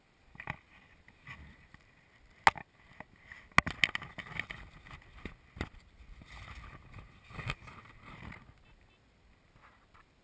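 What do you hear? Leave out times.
Handling noise from the wearable action camera as it is moved and fumbled with.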